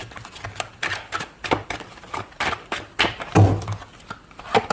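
Tarot cards being handled and set down on a glass-topped table: scattered light clicks and taps, with one louder knock about three and a half seconds in.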